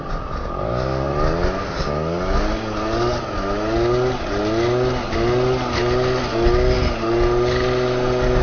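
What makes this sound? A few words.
scooter engine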